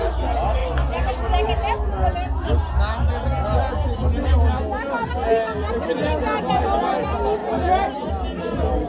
Das große Blabla Teil 2
randomly passed student party, entered and got drunk. the ever amplified volume of sounds having to surpass each other will definitely end up in terrible humanoid noise.